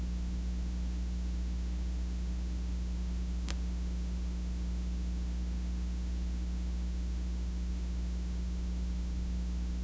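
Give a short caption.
Steady electrical mains hum and hiss from a sound system, with no voice coming through a dead microphone.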